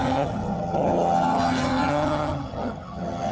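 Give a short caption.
Car engine revved hard up and down over and over, with stretches held at high revs, as the car spins donuts with its wheels spinning and throwing up smoke and dust.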